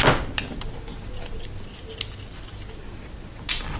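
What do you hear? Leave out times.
Plastic parts of a Beyerdynamic DT252 headphone's headband yoke clicking and snapping as they are worked apart by hand. There are four sharp clicks.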